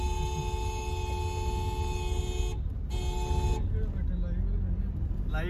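A two-note vehicle horn held for nearly three seconds, then sounded again in a short toot, over the low rumble of a vehicle driving.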